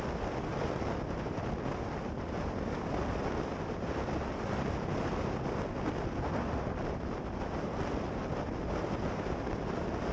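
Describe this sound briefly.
Steady wind roar over a helmet-mounted camera at road speed, with the Yamaha XT660X's single-cylinder engine running underneath at an even cruise.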